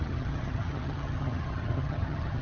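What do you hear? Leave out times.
Engine of a river cruise boat under way: a steady low drone over the rush of water along the hull.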